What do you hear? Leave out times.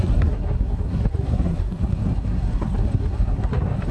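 DJI F550 hexacopter's six electric motors and propellers whining in flight, heard from the camera on the airframe, with wind buffeting the microphone. The tone of the motors comes and goes and shifts in pitch as the throttle changes.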